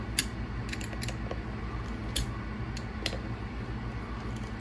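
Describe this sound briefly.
Small hex driver clicking against the screws of an RC Hop Ups 1.9-inch CNC aluminium beadlock wheel as the beadlock ring is screwed down.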